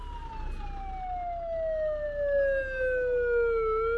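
Fire truck siren wailing: one long tone sliding slowly down in pitch for about four seconds, then starting to rise again near the end.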